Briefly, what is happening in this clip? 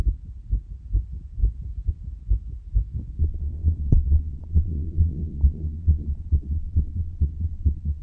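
Fast heartbeat.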